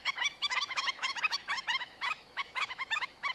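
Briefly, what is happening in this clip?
Shorebirds calling.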